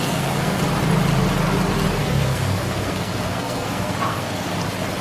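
Watery chilli sauce sizzling and bubbling in a hot iron wok, a steady crackling hiss over a low hum.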